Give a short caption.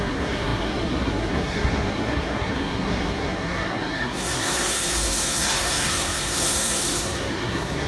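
UA-481 CNC router machining center running, a steady mechanical hum with a faint high whine from the gantry drives and spindle.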